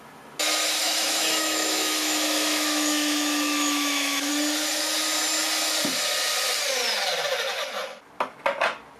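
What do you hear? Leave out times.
Drill press drilling the centre hole in a brown plastic plate.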